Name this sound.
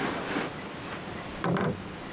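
rooster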